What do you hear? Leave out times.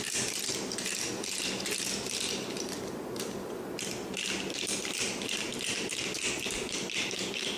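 A bundle of plastic pens rolled and rubbed between the hands, the barrels clicking and rattling rapidly against each other.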